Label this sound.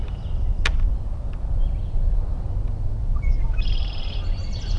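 birds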